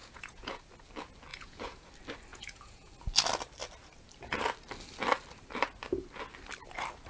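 A person biting into and chewing a crispy fried onion ring: a steady run of short crunches, with a loud bite about three and a half seconds in and more loud crunches a second later.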